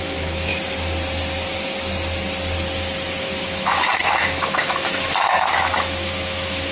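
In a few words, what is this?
strainer and plate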